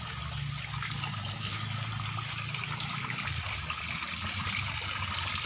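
Water pouring steadily from a PVC drain pipe and trickling along a muddy ditch, growing slightly louder toward the end.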